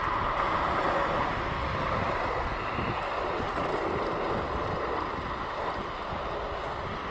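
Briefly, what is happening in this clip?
Wind rushing over the camera microphone and tyre rumble from an electric scooter riding fast on asphalt, with a steady electric-motor whine underneath that drifts slowly in pitch as the speed changes.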